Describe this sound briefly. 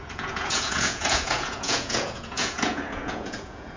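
Marbles rolling along the plastic rails and tiles of a large Gravitrax marble run.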